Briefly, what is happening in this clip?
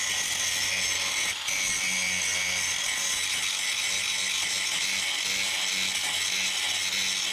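Cordless angle grinder with a flap disc grinding down tack welds on a car's steel firewall: a steady motor whine with a grinding hiss.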